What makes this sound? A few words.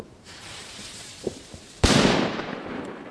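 firecracker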